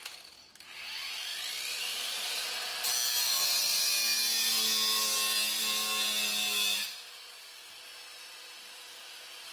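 Angle grinder with a cutting disc spinning up with a rising whine, then cutting through rusted-in screws with a loud rasping screech for about four seconds; the cut stops about six and a half seconds in and the grinder runs on more quietly.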